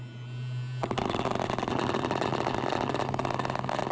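Little Rooster vibrating alarm's motor humming steadily, then from about a second in a loud, rapid rattling buzz.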